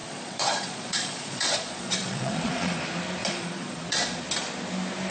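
Spatula scraping and clacking against a wok while chicken is stir-fried, a series of sharp clacks at uneven intervals, about one or two a second. A steady sizzle of frying runs underneath.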